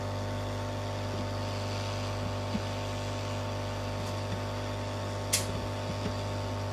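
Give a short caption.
Heat gun's blower running with a steady hum as it blows hot air onto a small PCB connector.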